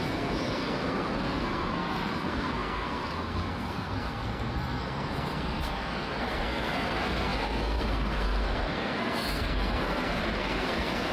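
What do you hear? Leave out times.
City road traffic: a steady noise of vehicles.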